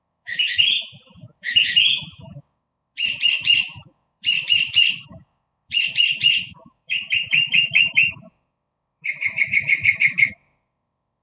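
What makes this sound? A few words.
bird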